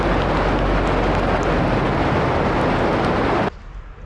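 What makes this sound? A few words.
ambient noise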